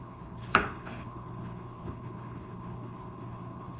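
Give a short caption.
Kitchen knife slicing a carrot into thin pieces on a plastic cutting board.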